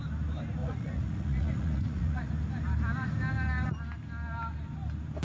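Distant shouts and calls of football players, with one drawn-out call about three seconds in and a few sharp knocks, over a steady low rumble.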